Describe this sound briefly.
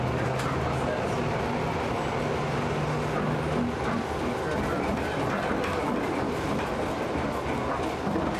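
Tram running along street track, heard from inside: steady wheel-on-rail rumble and rattle.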